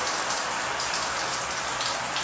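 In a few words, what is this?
running water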